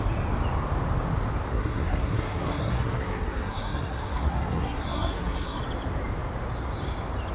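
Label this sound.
ambient noise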